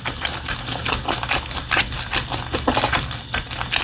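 A person chewing a piece of grilled beef close to the microphone: irregular soft wet clicks and smacks of the mouth, a few a second.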